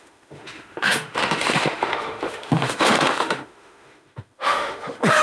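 A man breathing heavily, with rustling, then two sighs with voice in them that fall in pitch near the end.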